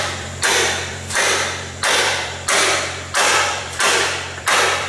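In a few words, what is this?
hammer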